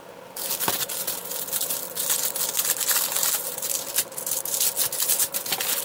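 Clear plastic sleeve on a sealed photobook crinkling and rustling in the hands, starting about half a second in, with a faint click just before.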